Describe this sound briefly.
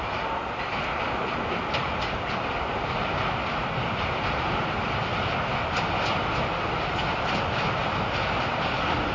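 TEM2 diesel-electric locomotive hauling a train of open wagons, its diesel engine running and the wheels clicking over the rails.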